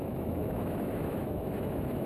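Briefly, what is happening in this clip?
Wind rushing over an action camera's microphone: a steady low rushing noise that swells and eases slowly.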